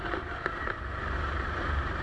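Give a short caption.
Sodi racing kart's engine running hard on track, its pitch rising and falling as it accelerates out of corners and eases into them, over a steady low rumble.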